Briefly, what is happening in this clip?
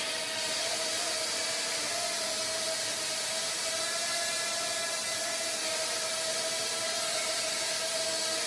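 Blade Nano QX micro quadcopter flying, its four small motors and propellers giving a steady high whirring buzz whose pitch wavers up and down as the throttle and attitude are corrected.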